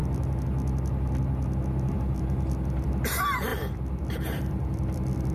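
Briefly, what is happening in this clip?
Heavy truck's diesel engine and road noise heard from inside the cab while cruising, a steady low drone.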